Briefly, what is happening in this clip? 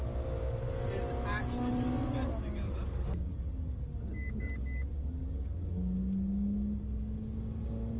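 Ferrari 458 Spider's 4.5-litre V8 heard from inside the cabin at track speed. It revs up through the gears and drops back again and again, over a heavy, steady rumble of road and wind noise.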